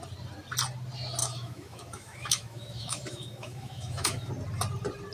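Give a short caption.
Close-up eating sounds: scattered soft clicks and smacks of chewing and of fingers mixing rice and dal on a steel plate, over a faint steady low hum.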